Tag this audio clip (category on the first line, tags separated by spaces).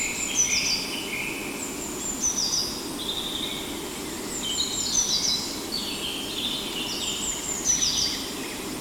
Soundscapes > Nature
alice-holt-forest data-to-sound Dendrophone field-recording modified-soundscape natural-soundscape nature phenological-recording sound-installation weather-data